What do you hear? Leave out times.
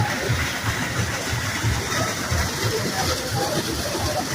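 Steady outdoor background noise: an even hiss with an irregular low rumble underneath.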